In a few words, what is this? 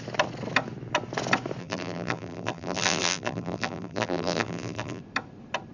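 clock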